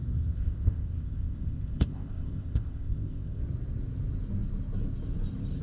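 Steady low rumble of a vehicle on the move, with two short sharp clicks about two seconds in and again under a second later.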